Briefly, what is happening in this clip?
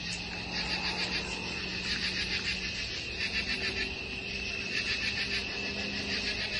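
Night insect chorus.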